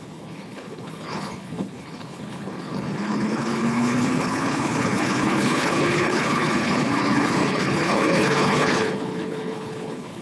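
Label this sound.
bus engine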